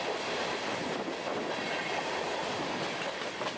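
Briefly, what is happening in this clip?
Covered hopper cars of a unit freight train rolling past close by: a loud, steady rumble and rattle of steel wheels on rail, with the clickety-clack of wheels over the rail joints.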